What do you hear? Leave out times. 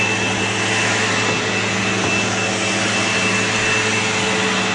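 Sebo X4 upright vacuum cleaner running steadily while being pushed over carpet: a constant motor hum with a steady high whine.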